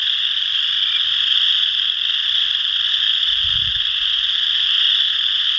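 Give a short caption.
Chorus frogs calling in a dense chorus, many trilling calls overlapping into one continuous high-pitched sound.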